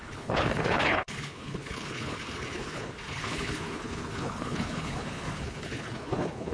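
Quad bike engine running on sand dunes, with wind buffeting the microphone. A loud gust comes about half a second in, the sound cuts off sharply just after a second, and then a steadier mix of engine and wind follows.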